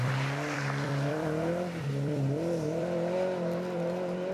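Ford Escort RS rally car accelerating hard out of a bend and away, its engine note climbing, dropping briefly twice around two seconds in at upshifts, then climbing again. Gravel and dirt spray from the tyres at the start, and the engine fades a little near the end as the car pulls away.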